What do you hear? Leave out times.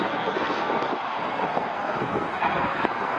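A passing airliner's engines.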